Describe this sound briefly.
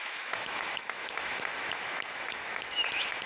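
Audience applauding.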